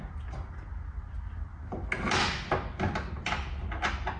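A wooden cutting board extension being fitted onto a trailer's metal kitchen counter: a sharp knock about two seconds in, then a few lighter knocks and clicks as it is set in place.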